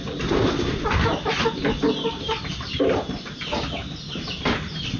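Chickens clucking repeatedly in short calls, with a single sharp click near the end.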